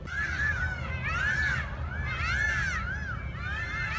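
Many birds calling at once, a dense chorus of overlapping rising-and-falling calls that starts abruptly about a third of a second in.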